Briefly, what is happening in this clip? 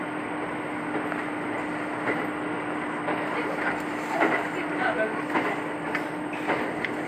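Cabin noise of a moving diesel railcar: a steady running hum with irregular sharp clicks of the wheels over the rails.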